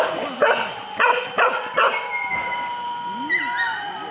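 Leashed boar-hunting tracking dogs barking in a quick run of about five yaps over the first two seconds, then whining with rising and falling pitch.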